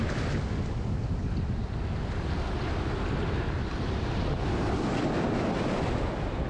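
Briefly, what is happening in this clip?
Shallow surf washing and foaming around the legs, with wind buffeting the microphone; the wash swells a couple of times as waves come in.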